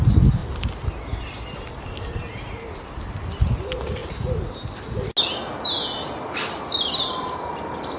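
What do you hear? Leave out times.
Many small songbirds chirping and singing at once, with dense overlapping short high calls and trills.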